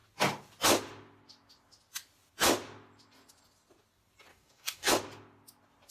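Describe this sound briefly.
Canik TP9 SA 9mm pistol fired in slow, aimed single shots.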